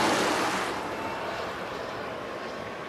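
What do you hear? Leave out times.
Toyota GTV concept car's gas turbine engine sounding jet-like as the car drives past.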